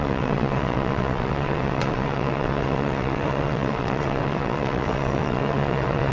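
Bus engine idling with a steady low drone, under a wash of surrounding traffic noise.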